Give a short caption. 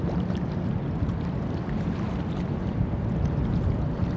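Steady low rumble of a large cruise ship passing close by, mixed with wind on the microphone.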